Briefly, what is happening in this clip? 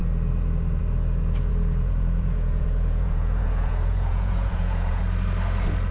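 Compact excavator's diesel engine running at a steady, unchanging level.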